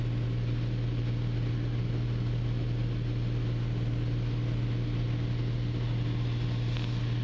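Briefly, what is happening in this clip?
Single-engine light airplane's piston engine and propeller running steadily in flight, heard inside the cabin as a loud, even low hum.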